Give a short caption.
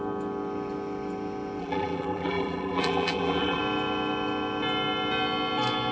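Chiming bracket clock playing its chime: a slow sequence of bell-like notes, each ringing on and overlapping the next, with the movement ticking underneath.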